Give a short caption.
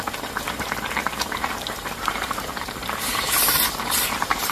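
Ramyeon broth bubbling and crackling in a wok on a portable gas burner.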